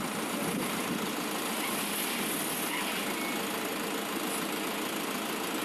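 Flatbed recovery truck's engine running steadily while the truck winches a pickup up its tilted bed.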